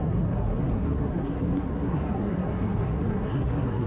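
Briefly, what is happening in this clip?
Woodland ambience: a steady low rumble that slowly fades.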